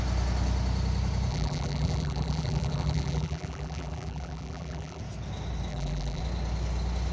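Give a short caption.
Heavy truck's diesel engine running at highway speed, heard from inside the cab.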